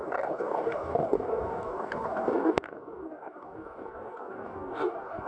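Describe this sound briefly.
Underwater sound picked up by a camera swimming among dolphins: a steady muffled rush of water with scattered sharp clicks.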